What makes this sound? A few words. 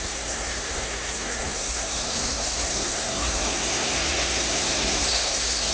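surf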